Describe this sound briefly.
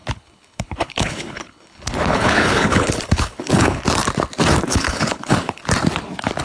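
Plastic packaging being crumpled and torn open by hand.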